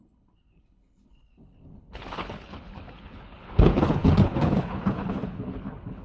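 Thunder picked up by a phone's microphone: a sudden clap about two seconds in, a louder crack near four seconds, then a rumble that dies away.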